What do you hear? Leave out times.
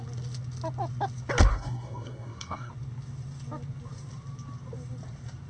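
Backyard hens clucking with short calls while foraging.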